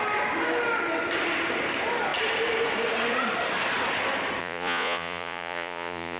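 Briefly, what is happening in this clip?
Ice hockey game in a reverberant indoor rink: indistinct voices calling out over the play, with sharp puck, stick and board impacts.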